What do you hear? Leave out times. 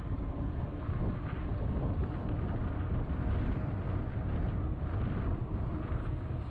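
Wind buffeting the microphone of an action camera carried on a moving mountain bike, a steady rush.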